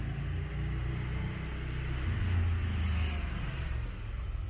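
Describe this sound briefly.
A motor vehicle passing along the street.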